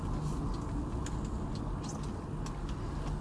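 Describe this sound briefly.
Steady road and engine noise heard inside a moving car's cabin.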